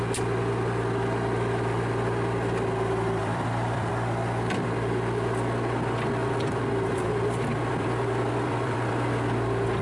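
Kubota turbo diesel engine of a Bobcat T300 tracked skid steer loader running steadily, its revs rising a little before the end.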